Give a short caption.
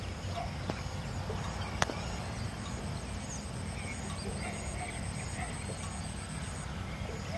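Outdoor ambience of a steady low wind rumble on the microphone.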